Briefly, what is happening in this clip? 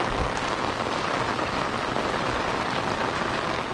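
Steady rain falling and pattering on surfaces.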